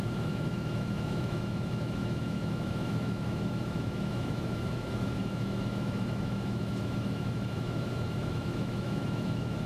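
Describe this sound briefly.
Cabin noise of a Boeing 777-200 climbing after takeoff: a steady, heavy drone of the engines and rushing air, strongest in the low range, with a thin steady whine above it.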